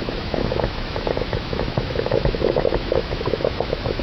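A human stomach gurgling in an irregular string of small bubbling pops and rumbles, busiest about halfway through. The uploader puts the sounds down to a stomach ulcer.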